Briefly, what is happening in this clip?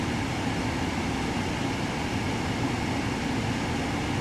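Steady rumble and hiss inside a parked car with the engine idling and the air conditioning blowing.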